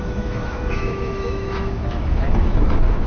Greifenhagener Brücke, Greifenhagener Str., Berlin, Deutschland - masking game
masking_game - late saturday afternoon next to the stairs down to the s-bahn tracks on the small pedestrian bridge over the s-bahn: in time with the timetables, the incoming and outgoing trains mask the accordion player not far away and the generally gentle atmosphere....and the announcement at the beginning marks our special time..